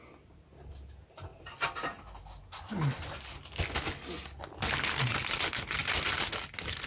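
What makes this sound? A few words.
plastic bag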